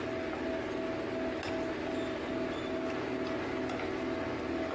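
Vegetables sautéing in oil in an aluminium pot: a steady hiss over a low, even hum, with three sharp clicks spread through.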